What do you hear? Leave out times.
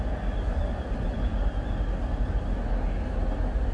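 SEPTA Market-Frankford Line elevated train running on the El, heard from inside the car.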